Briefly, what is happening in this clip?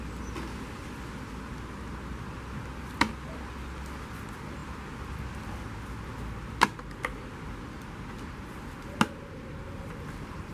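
Brown bear handling a wooden log.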